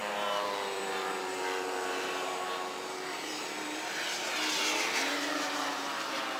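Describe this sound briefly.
Radio-controlled model airplane's engine and propeller droning as it flies overhead, the pitch sweeping up and down as it passes and changes throttle.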